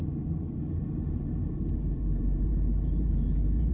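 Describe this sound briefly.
Cabin noise inside a Boeing 737-700 with its engines running: a steady low drone.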